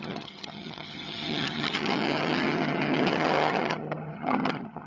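Wind buffeting the microphone and seawater rushing over the deck of a heeled sailboat in heavy seas. The rush swells to its loudest about three to four seconds in as a wave breaks across the deck, then falls away, with a few sharp knocks along the way.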